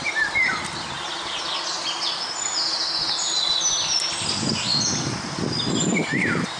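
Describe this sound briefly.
Songbirds chirping and calling in short high notes over steady outdoor background noise.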